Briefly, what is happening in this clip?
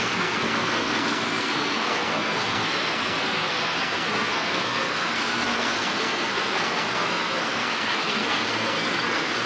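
Motorcycle and car engines running continuously as they ride round the vertical wooden wall of a well-of-death drum, a steady, dense noise with no break.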